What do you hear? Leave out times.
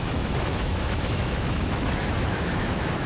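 Honda GX390 single-cylinder four-stroke engine of a Sodikart SR4 rental kart running under load on track, heard from onboard as a loud, steady engine noise.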